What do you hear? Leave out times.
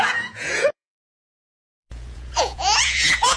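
Hearty human laughter in a rapid run of short 'ha-ha' pulses.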